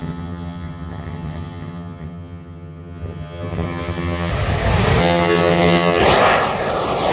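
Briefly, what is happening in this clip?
Blue Angels F/A-18 Hornet jets at full power on take-off.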